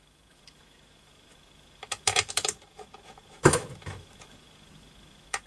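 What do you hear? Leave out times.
Small steel bolts clinking as they are handled in the fingers and set into the bolt holes of a motorcycle engine's side cover: several short clusters of light metallic clicks with pauses between.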